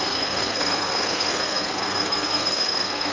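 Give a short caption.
Vial washing and drying oven running: a steady hiss with a thin high whine over it.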